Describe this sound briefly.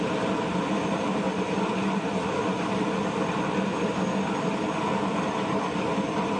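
Sikorsky S-58DT helicopter's coupled Pratt & Whitney PT6T turboshaft engines running on the ground with the rotors turning during start-up.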